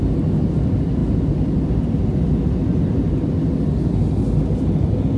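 Steady low cabin noise of a jet airliner in flight: engine and rushing-air noise heard from a window seat over the wing, even throughout.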